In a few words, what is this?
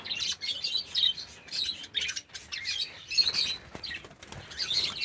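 budgerigar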